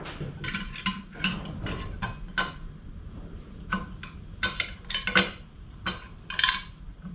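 Small steel knife blade clinking and scraping against a glass dish as it is worked about in a dark liquid bath: a string of irregular light knocks and scrapes, the sharpest about five and six seconds in.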